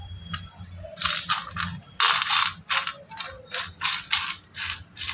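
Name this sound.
cashews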